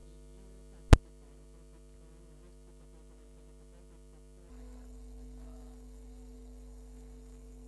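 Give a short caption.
Steady electrical mains hum in the microphone and PA chain.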